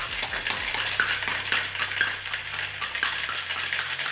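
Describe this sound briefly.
Ice cubes rattling hard inside a Boston cocktail shaker, a metal tin capped over a mixing glass, shaken vigorously in a fast continuous clatter that starts a moment in.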